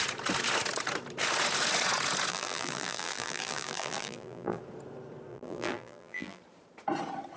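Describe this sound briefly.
Parchment paper being crumpled and pressed into a glass baking dish.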